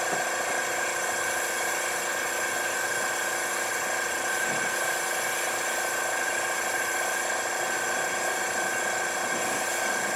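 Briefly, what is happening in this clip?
Eco Rinse machine, a compact rinse pump made with AR North America, running with a steady mechanical whine under the hiss of its spray wand wetting down the car.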